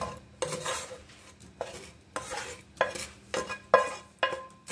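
Browned chicken pieces being scraped and knocked out of a metal frying pan into a saucepan of white sauce. Sharp scrapes and knocks come roughly twice a second, a few with a short metallic ring.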